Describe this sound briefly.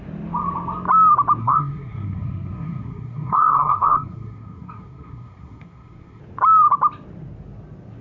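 Zebra dove (perkutut) cooing.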